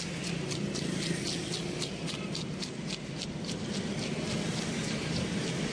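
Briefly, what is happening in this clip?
Cleaver blade scraping the scales off a whole fish on a wooden chopping block, in runs of quick rasping strokes with short pauses between. A steady low rumble of road traffic runs underneath.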